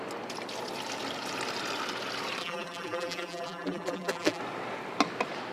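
Liquid poured from two beakers into a large plastic tub, splashing and trickling. Near the end come a few sharp clicks.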